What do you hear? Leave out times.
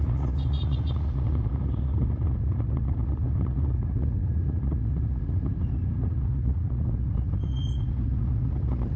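Steady engine drone and road noise from a vehicle driving along a town road.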